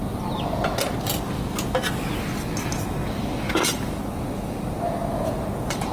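Metal lid of a Coleman camp rice cooker pot set down onto the pot with one loud clank just before three and a half seconds in, after a few lighter clicks of handling.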